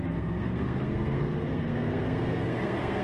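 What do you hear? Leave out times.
A dirt-track SportMod race car's V8 engine under racing load, heard from inside the cockpit.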